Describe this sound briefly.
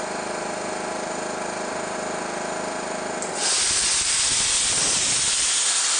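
Nardi Pacific E27 three-stage, three-piston high-pressure air compressor running steadily under load as the pressure climbs toward its 200 bar stop.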